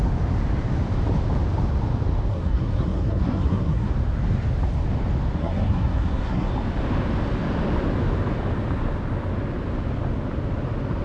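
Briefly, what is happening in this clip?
Car driving, with a steady low rumble of road and wind noise.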